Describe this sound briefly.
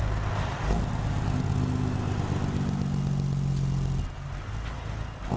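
Caterpillar C15 inline-six diesel of a Peterbilt 379, heard from inside the cab, pulling through the low gears of an 18-speed transmission in stop-and-go traffic. The engine note swells under load and drops away in turn, with a short sharp click at several of the gear changes.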